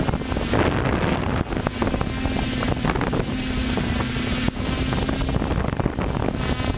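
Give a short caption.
FPV quadcopter's motors and propellers giving a steady hum that drops out briefly a few times, under heavy wind rush on the onboard camera's microphone.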